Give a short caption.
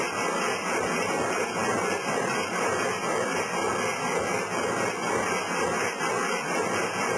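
Historic sawmill machinery running steadily: a frame saw with its drive belts and moving frames, driven by an old electric motor, making a constant dense mechanical noise.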